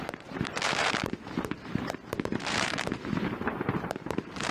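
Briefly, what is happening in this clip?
Fireworks display: aerial shells bursting in a rapid, continuous barrage of sharp bangs, with dense crackling stretches between them.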